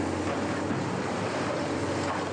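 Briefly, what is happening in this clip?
Caterpillar hydraulic excavator's diesel engine running steadily under load while it demolishes a brick wall.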